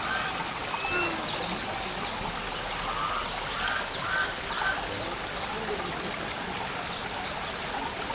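Ducks quacking in short runs of three or four calls, one run just after the start and another about four seconds in, over a steady rush of running water from a small rocky stream.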